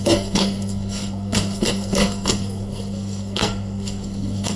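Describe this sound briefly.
Hands slapping and crushing a stack of freshly cooked parottas together to open up their flaky layers: a dozen or so sharp, irregular slaps, with a steady low hum underneath.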